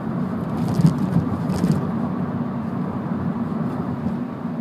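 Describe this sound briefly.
Steady engine and road hum inside the cabin of a moving manual MINI Cooper.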